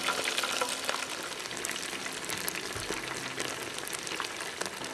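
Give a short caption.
Chicken pieces deep-frying in hot oil in an electric deep fryer's wire basket: a steady, dense crackling sizzle.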